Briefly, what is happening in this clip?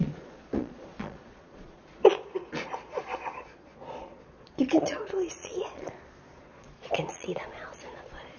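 People whispering, with hissy breathy bursts throughout.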